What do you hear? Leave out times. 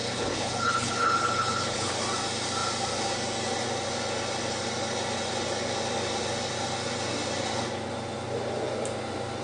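Kintetsu electric train running, heard from inside the front car: a steady low hum at an even level.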